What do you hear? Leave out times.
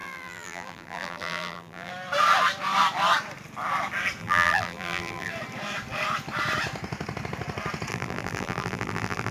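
A flock of domestic white geese honking, many calls overlapping in ragged bursts.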